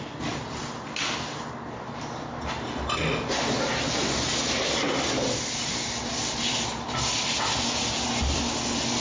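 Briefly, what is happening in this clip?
Sanding of a wall surface.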